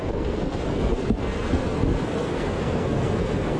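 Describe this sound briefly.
Loud, steady rush of whitewater rapids heard at close range from a kayak through an action camera's microphone, with wind and water buffeting the mic.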